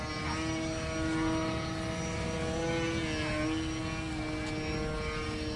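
Electric RC plane's Tower Pro 2408-21 brushless outrunner motor and propeller running in flight with a steady whine. The pitch wavers slightly, dipping and recovering about halfway through, over a low rumble.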